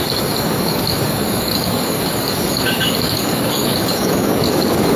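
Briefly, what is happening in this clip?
Rainforest insects calling steadily, a high pulsing chorus, over a constant rush of river water.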